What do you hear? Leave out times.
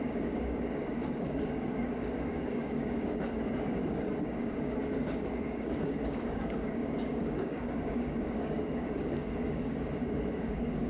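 KiHa 54 diesel railcar running along the line, heard from inside its cab: a steady engine and running noise, with now and then a click from the wheels over the rail joints.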